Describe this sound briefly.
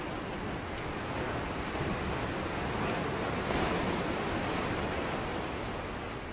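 Ocean surf washing onto a rocky shoreline.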